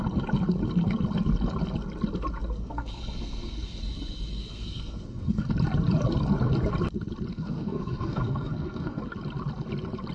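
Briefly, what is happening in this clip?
Underwater sound picked up by a diving camera: a continuous rushing, bubbling wash of water.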